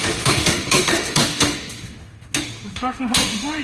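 Repeated sharp strikes of the pole on a FireSled ceiling-pull training rig, about two a second, stopping about two seconds in, then one more strike. A voice is heard briefly near the end.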